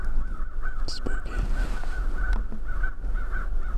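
A flock of birds calling over and over in a continuous chatter, with a steady low rumble underneath.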